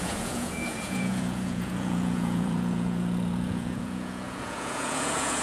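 Tour bus's diesel engine running as the bus passes close by, with road noise. A steady low engine hum comes in about a second in and fades away near the five-second mark.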